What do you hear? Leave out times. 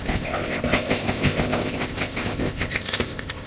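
Small tourist ride-on train running along: a steady low rumble with rattling and clattering from the carriages.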